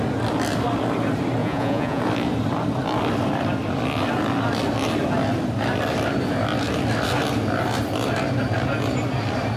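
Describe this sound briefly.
Racing motorcycle engines on a circuit.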